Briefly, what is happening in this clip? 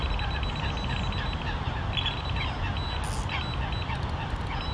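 Waterfowl calling out on the lake, geese honking among them: many short calls scattered throughout, over a steady low rumble.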